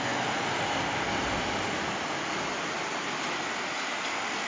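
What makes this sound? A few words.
truck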